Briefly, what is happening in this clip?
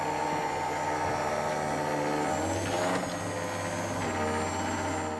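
Escalera electric stair-climbing hand truck's permanent-magnet motor and gearbox whining steadily as it climbs a step on a fully charged battery.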